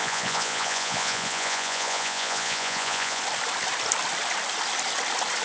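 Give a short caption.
Small rocky creek running steadily over stones, an even rushing hiss.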